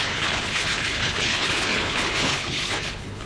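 Plastic bubble-wrap packaging crinkling and rustling as it is handled and opened, a dense crackle that thins out near the end.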